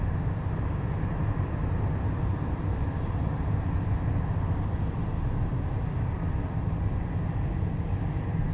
MInsk night drone from the 6th floor hotel room window
1 August 2015, 23:25